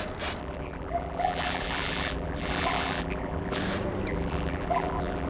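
Aerosol can of silicone spray hissing in several short bursts, coating the rubber boots of a brake caliper.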